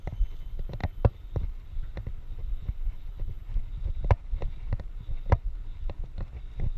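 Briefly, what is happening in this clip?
Mountain bike riding over a dirt trail, heard from a camera mounted on the bike.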